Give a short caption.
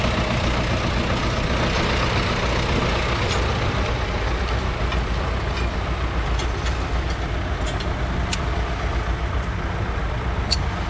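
1969 McCormick 434's 2.5-litre four-cylinder diesel engine running steadily.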